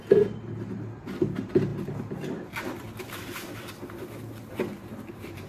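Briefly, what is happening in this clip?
3D-printed plastic case halves scraping and rubbing as they are pushed together over a taped battery pack, with irregular clicks and knocks of plastic against plastic.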